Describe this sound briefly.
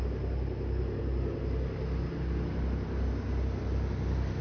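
Ferry's engine running steadily underway: a low, pulsing drone.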